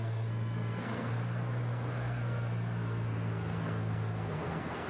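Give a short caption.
Pagani Zonda F's Mercedes-AMG V12 driving off at low revs with a steady, deep engine note.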